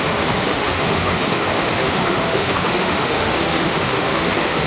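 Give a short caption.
A mountain creek running high with snowmelt, rushing and splashing over rocks in small cascades: a steady, even roar of water.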